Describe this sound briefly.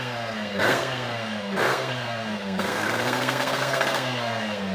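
Two-stroke single-cylinder Yamaha RX motorcycle running through an underbelly 'kobra' aftermarket exhaust.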